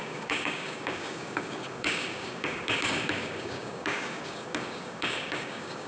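Chalk writing on a chalkboard: a string of sharp, irregular taps as the chalk strikes the board, about two a second, with a few short scratchy strokes between them.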